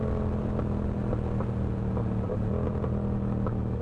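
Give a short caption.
Yamaha R7's parallel-twin engine through a TOCE full-system exhaust, running at a steady engine speed under way.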